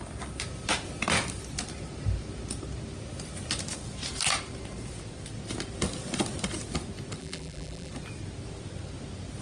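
Scattered faint clicks and taps of a plastic Blu-ray case being handled and opened, with a few sharper snaps; the loudest comes about four and a half seconds in.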